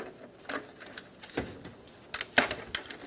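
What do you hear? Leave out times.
Plastic retaining tabs clicking and snapping as chrome trim strips are pried out of a 2013-2017 Honda Accord's plastic upper grille with a small pick tool. Irregular clicks and light plastic and metal rattles, with a few louder snaps as pieces come free.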